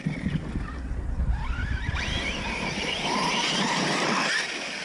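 Brushless electric motors of large 8S RC trucks whining up and down in pitch as they are driven hard over dirt, getting louder and then dropping off about four and a half seconds in.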